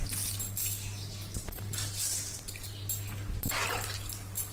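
Soaked basmati rice going into a pot of boiling water and masala: faint bubbling and hiss with a few light clicks, over a steady low hum.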